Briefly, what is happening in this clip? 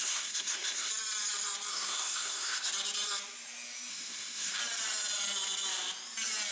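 Dremel rotary tool with a disc wheel grinding away glued ballast and roadbed: a continuous high motor whine mixed with scraping grit, its pitch wavering as the wheel bites and eases.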